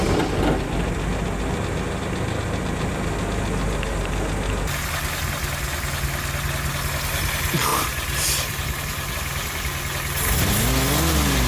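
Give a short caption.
Willys jeep's new four-cylinder flathead engine, running on a Joe's Motor Pool carburettor at its factory settings.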